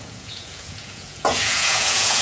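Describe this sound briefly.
Chopped onions frying in oil with tempering spices, a spoon stirring and clinking against the pan.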